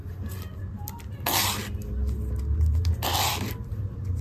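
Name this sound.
plastic bags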